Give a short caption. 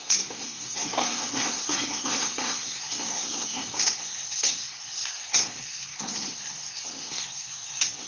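Chopped onion sizzling in hot oil in a steel kadhai, frying toward golden brown, stirred with a steel spatula that scrapes and clinks against the pan several times.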